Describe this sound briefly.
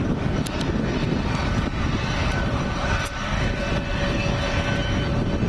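Twin jet engines of an Airbus A320-family airliner at climb power just after takeoff: a steady jet noise with a faint steady whine over it.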